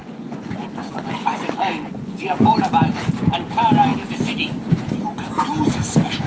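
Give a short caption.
A pit bull and a boxer play fighting.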